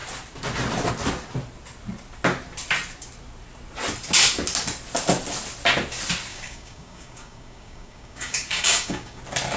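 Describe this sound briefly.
Cardboard trading-card boxes and cards being handled and opened by hand: irregular rustles, scrapes and taps.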